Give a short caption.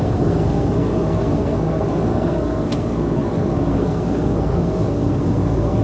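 A vehicle driving slowly along a gravel dirt track: a steady engine hum under a low rumble of tyres on gravel, with scattered small stone clicks.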